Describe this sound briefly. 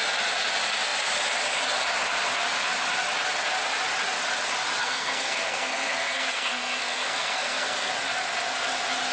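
Model train, hauled by a model 241P steam locomotive, running around a track helix: a steady mechanical whirr of the locomotive's motor and gearing, with the wheels running on the rails.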